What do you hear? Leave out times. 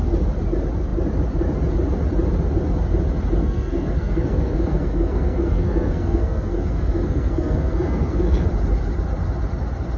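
Diesel locomotive engine running at low speed.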